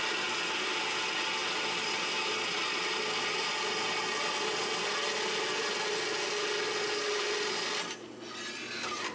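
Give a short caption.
Woodworking bandsaw converted to cut metal, its quarter-inch metal blade sawing through 1/8-inch steel plate.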